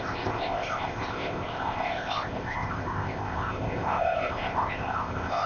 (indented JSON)
{
  "title": "Ln., Dayong St., Zhonghe Dist., New Taipei City - Evening market",
  "date": "2012-01-21 16:43:00",
  "description": "Traditional market and children's playground\nSony Hi-MD MZ-RH1 +Sony ECM-MS907",
  "latitude": "24.99",
  "longitude": "121.52",
  "altitude": "15",
  "timezone": "Asia/Taipei"
}